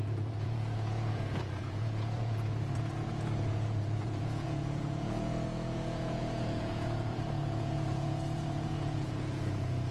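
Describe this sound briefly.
Side-by-side UTV engine running steadily while driving a rough dirt trail, heard from inside the vehicle.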